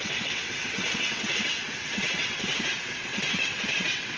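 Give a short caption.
Wheels of a long freight train of open-top gondola wagons rolling past on the rails.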